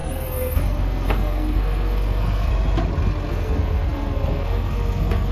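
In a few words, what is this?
garbage truck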